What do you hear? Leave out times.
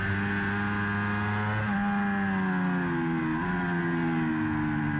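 2019 Ducati Panigale V4's V4 engine under race load, heard from on board. Its pitch climbs and falls again and again through the corners, with sudden steps where the rider changes gear.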